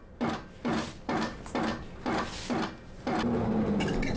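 Longarm quilting machine in basting mode, its needle knocking through the quilt about twice a second as single, widely spaced basting stitches are taken; about two and a half seconds in it gives way to a steadier continuous machine sound.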